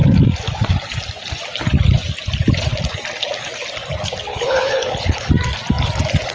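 Water trickling from a tiered garden fountain into its stone basin, a steady hiss broken by irregular low thumps.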